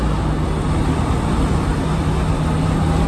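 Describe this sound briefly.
Toyota Corolla's 4A-FE 1.6-litre four-cylinder engine, through a newly fitted Powerflow exhaust, heard from inside the cabin while driving at speed. A steady engine drone sits over road rumble.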